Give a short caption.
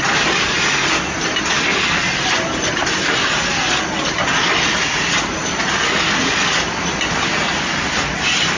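Carton film overwrapping machine and surrounding factory machinery running: a steady mechanical din with frequent irregular clicks and clacks.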